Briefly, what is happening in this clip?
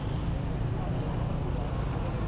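Motorcycle engine running steadily while riding, mixed with road and wind noise on the rider's camera microphone.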